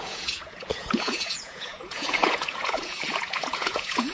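A hooked brook trout splashing and thrashing at the water's surface, a run of short wet splashes and drips, busiest in the second half, over the creek's running water.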